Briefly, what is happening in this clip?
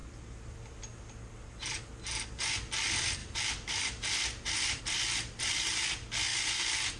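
Cordless ratchet run in about a dozen short trigger bursts, the last few longer, as it works at the rear differential's fill plug.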